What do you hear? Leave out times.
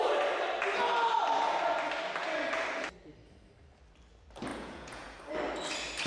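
Table tennis ball clicking off bats and the table in rallies, over steady voices talking in the hall.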